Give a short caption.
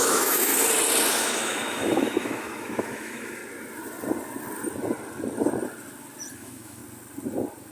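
City street traffic and wind rush heard from a moving vehicle, with engines running nearby.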